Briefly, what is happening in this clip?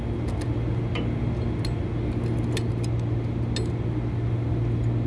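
A steady low machinery hum, with scattered light metallic clicks as a gear puller's arms and jaws are handled and set on a cast-iron blower pulley.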